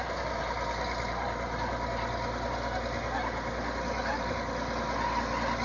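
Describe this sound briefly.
Crawler bulldozer's diesel engine running steadily while the dozer works, pushing soil with its blade.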